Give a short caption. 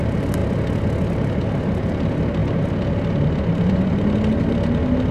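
Caterpillar C13 ACERT diesel of a 2007 MCI D4500CL coach running steadily at idle.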